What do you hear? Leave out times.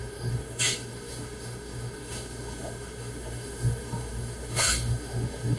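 A steady low hum, with three sharp clicks.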